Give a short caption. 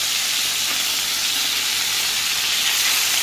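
Seasoned chicken pieces sizzling steadily in hot oil in a skillet as they brown.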